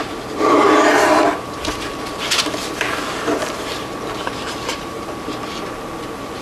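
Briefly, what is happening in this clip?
A sheet of paper being folded by hand on a tabletop: on-and-off rustling and fingers scraping along creases to press them flat, with a few sharp taps.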